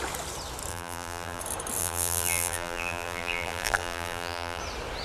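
Creek-side outdoor ambience: a steady background hiss with a few short bird chirps around the middle, and one sharp click about two-thirds of the way through.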